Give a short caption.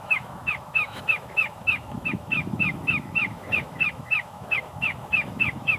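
Greater yellowlegs calling.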